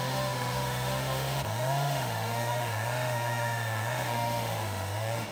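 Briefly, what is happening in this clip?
Two-stroke chainsaw cutting into a durian tree trunk, its engine pitch rising and falling over and over as the chain bites and frees in the wood.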